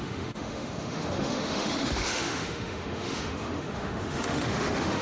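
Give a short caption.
Small surf washing up the sand at the water's edge, with wind on the microphone.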